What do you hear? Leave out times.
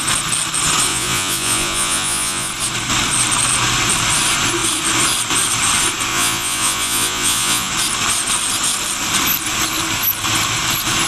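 Ultrasonic dental scaler running with its water spray, the tip working calculus off the lower front teeth: a steady high hiss with a thin high whine, flickering as the tip moves along the teeth.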